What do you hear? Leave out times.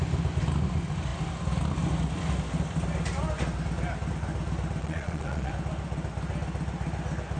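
Road traffic.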